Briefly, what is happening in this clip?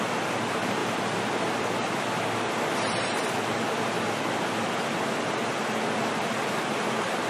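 Steady, even rushing noise inside a JR East E233-series commuter car, with a faint low hum underneath and no rise or fall in pitch.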